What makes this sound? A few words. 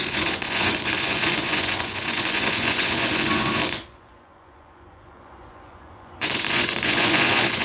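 welder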